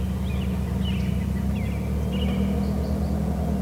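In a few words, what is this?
outdoor ambience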